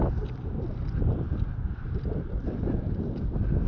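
Wind rumbling on the microphone, with footsteps and rustling as the camera is carried across grass.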